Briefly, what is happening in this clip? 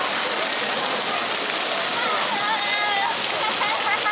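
Steady hiss of water spraying and pouring from lazy-river spray pipes and splashing onto the water.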